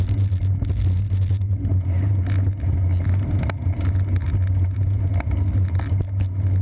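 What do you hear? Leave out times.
Steady, loud low rumble of wind and road vibration picked up by a seat-post-mounted GoPro Hero 2 camera on a moving bicycle.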